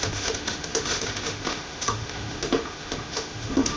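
Light, irregular clicks and taps, a few each second, of a hedgehog's claws on a wooden platform as it walks about.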